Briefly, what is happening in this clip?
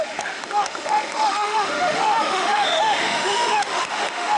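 Busy gymnasium ambience during a wrestling bout: many indistinct voices and shouts, with scattered knocks and squeaks from wrestling shoes on the mat, and a few brief high-pitched tones.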